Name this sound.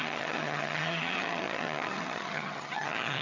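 diesel engine exhaust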